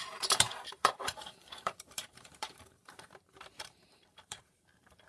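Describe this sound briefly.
Plastic parts of a Transformers Siege Ultra Magnus action figure clicking and rattling as they are handled and folded into place.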